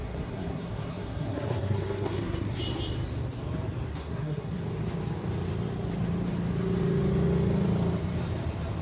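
Steady engine rumble of passing road traffic, swelling about two-thirds of the way in and again near the end, with a brief high-pitched sound about three and a half seconds in.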